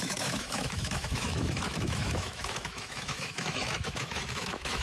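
Snow scraping and crunching under a snowboard sliding over it, a continuous rough noise full of small irregular ticks that eases a little toward the end.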